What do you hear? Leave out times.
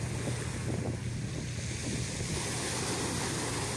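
Small sea waves breaking and washing up a pebble shore, with wind on the microphone adding a steady low rumble.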